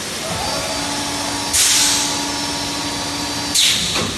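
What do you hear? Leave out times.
IBM80H injection blow molding machine running with a steady mechanical noise.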